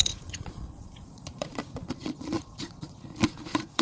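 Paper towel crinkling as it is handled and folded up: a run of irregular small crackles and clicks.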